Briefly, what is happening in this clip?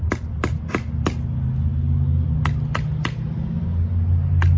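Batoning a knife through a branch: a wooden baton knocks on the steel spine of the blade as it is driven into the stick against a wooden block, in quick runs of several strikes with pauses between.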